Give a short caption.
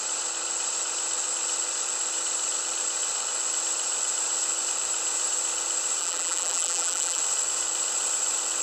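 Sound decoder of an H0 model DB class 216 diesel locomotive playing the recorded diesel engine sound through its small on-board speaker as the model moves off and runs slowly.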